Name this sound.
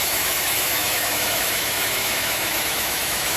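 band saw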